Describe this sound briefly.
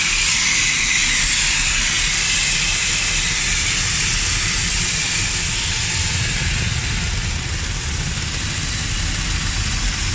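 Automatic car wash heard from inside the car.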